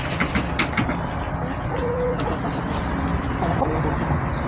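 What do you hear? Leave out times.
Backyard hens clucking softly.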